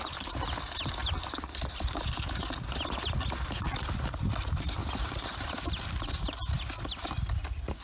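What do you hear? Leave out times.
A box of newly hatched Pekin ducklings scrambling about, their feet pattering and scratching on the cardboard in quick clicks, with high peeps among them.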